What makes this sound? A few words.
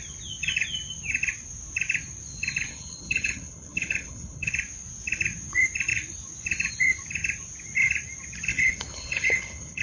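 bird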